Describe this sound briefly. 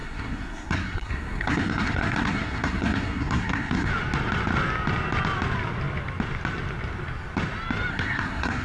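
Aerial fireworks shells bursting overhead.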